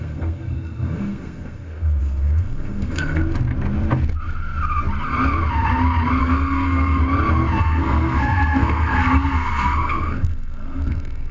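Toyota Supra drift car's engine revving hard as it pulls away and drifts, the engine note rising and falling with the throttle. The tyres screech in a long continuous squeal for several seconds, ease off briefly, then squeal again near the end. It is heard close up from the car's side.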